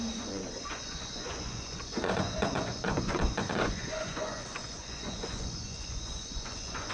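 Steady night chorus of crickets trilling. A short run of scuffs and knocks comes about one and a half seconds in and lasts a couple of seconds.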